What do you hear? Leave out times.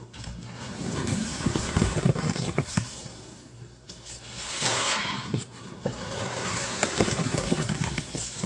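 Foam-soaked kitchen sponges squeezed and kneaded by hand in a sink of hot soapy water, squelching with a fine crackle of bursting suds.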